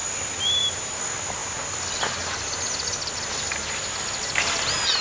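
Outdoor nature ambience: a steady, high-pitched insect drone, with scattered bird calls, a short whistle about half a second in and a few quick gliding notes near the end.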